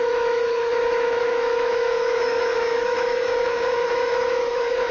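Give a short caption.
Brushless motors and propellers of a 7-inch FPV quadcopter (Emax Eco 2807 1300kv motors on 6S) whining steadily in forward flight, the pitch creeping up slightly.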